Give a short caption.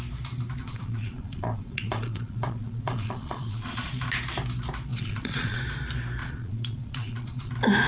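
Small, irregular metallic clicks and ticks from handling a head pin's wire and a fine chain while a wrapped loop of jewelry wire is twisted and tucked, over a steady low hum.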